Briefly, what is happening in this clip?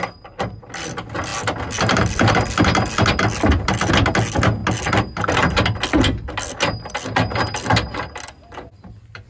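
Hand ratchet wrench clicking in fast runs while tightening the bolts of a truck's front upper control arm.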